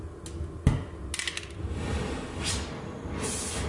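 Metal tool knocks and rattles: a sharp knock about a second in, a quick clatter after it, then two short bursts of hiss near the end.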